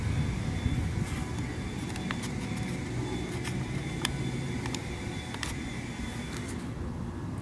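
Steady low outdoor rumble with a few faint, sharp ticks in the middle.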